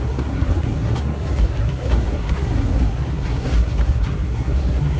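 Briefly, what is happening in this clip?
SDLG excavator's diesel engine running steadily, heard from the operator's seat.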